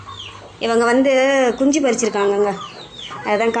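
Chickens calling: a long, wavering call about a second in, a shorter one after it, and another starting near the end.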